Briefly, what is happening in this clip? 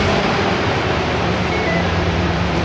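Ford 6.2-litre SOHC gas V8 being started: a few clicks as the key is turned.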